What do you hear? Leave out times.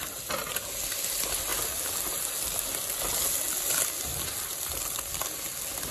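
Tofu scramble and diced onions sizzling in a hot skillet.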